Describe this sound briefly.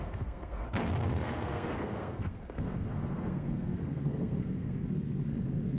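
Artillery shells exploding.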